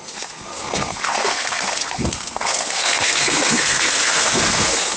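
A hooked snakehead splashing in weed-covered shallow water and being dragged through reeds and dry stems onto the bank, with water sloshing and vegetation rustling. The noise grows loud about halfway through and stays loud until just before the end.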